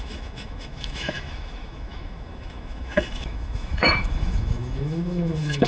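Steel axe head knocking and clinking as it is handled on the workbench: a faint knock about two and a half seconds in, one sharp clink with a short ring about a second later, and a double knock near the end. A faint low hum rises and falls in pitch in the second half.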